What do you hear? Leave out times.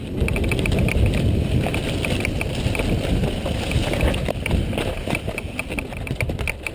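Mountain bike riding fast down dirt singletrack: tyres on dirt, with rattles and knocks from the bike over bumps and wind rumbling on the microphone.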